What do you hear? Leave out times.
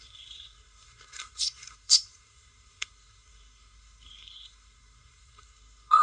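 Baby monkey's high-pitched cries.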